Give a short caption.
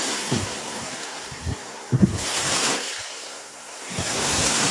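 Small Black Sea waves washing up a pebble beach.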